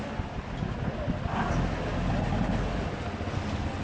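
Motor vehicle engines running in a steady low rumble, mixed with outdoor noise.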